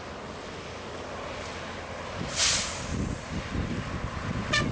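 Intercity coach bus approaching on the highway: a brief hiss about halfway through, then its engine and tyre rumble growing louder. Near the end its multi-tone air horn sounds in quick, pulsing blasts.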